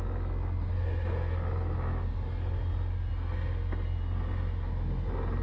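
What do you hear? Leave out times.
Small shrimp trawl boat's engine running steadily, a constant drone with no change in speed.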